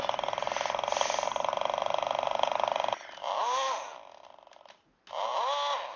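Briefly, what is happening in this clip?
Battery-powered engine-sound mechanism of a Schuco Elektro Porsche 917 tin toy car, switched on by opening the door.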